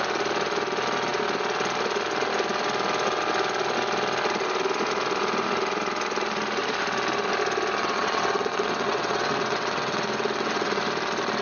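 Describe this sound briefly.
British Seagull single-cylinder two-stroke outboard running in a tank of water on its first start after 40 years unused.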